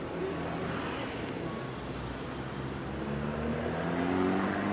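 Urban street traffic noise, with a motor vehicle's engine rising in pitch as it speeds up and growing louder toward the end.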